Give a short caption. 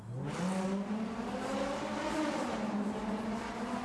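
Lexus IS250's V6 with an aftermarket exhaust at full-throttle acceleration in a tunnel, heard from inside the cabin with the windows down.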